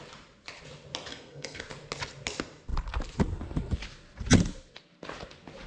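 Close handling noise picked up by a small FPV drone's onboard camera as it is lifted off a tiled floor and put back down. Scattered taps and rustles give way to a burst of heavy thumps and knocks about two and a half to four seconds in, the loudest near the end of that burst. Lighter footsteps in flip-flops follow, over a faint steady hum. The drone's motors are not running.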